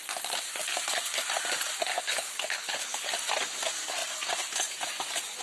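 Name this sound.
horse hooves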